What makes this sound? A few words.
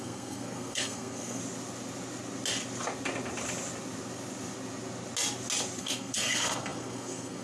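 wok and utensils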